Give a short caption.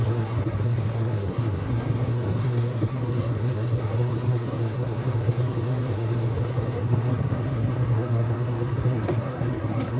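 Steady low motor hum with no change throughout, and a few faint light clicks over it.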